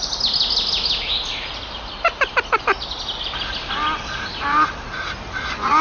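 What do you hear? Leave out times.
Domestic ducks calling while they forage.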